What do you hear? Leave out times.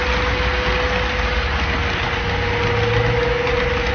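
A rake of 00 gauge model TEA tank wagons rolling along the track.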